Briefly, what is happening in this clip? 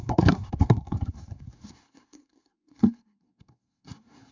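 Handling noise.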